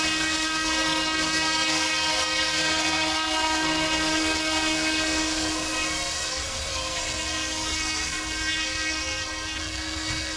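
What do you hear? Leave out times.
Small electric RC scale helicopter (UXIANG F09-S UH-60 Blackhawk) hovering: a steady, high, whirring whine from its motor and rotor.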